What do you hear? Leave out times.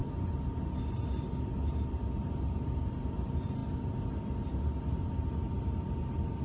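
Cabin noise of a Bombardier CRJ-200 in flight: a steady low rumble of its rear-mounted GE CF34 turbofans and the airflow past the fuselage, with a steady high whine over it. Faint light ticks and rattles come now and then.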